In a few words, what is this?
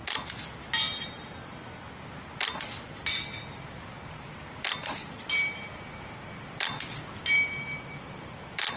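rifle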